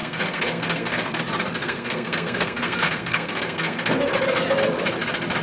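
Mechanical register of an old fuel pump clicking rapidly and evenly as its number wheels roll over during fuelling, over a low steady hum.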